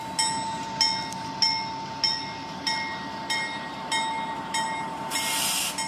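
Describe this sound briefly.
An approaching CN freight train with its diesel locomotives.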